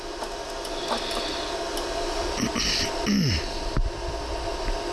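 Steady hum of a jewellery laser welding machine running, with a brief rustle of handling about three seconds in and two sharp clicks near the end.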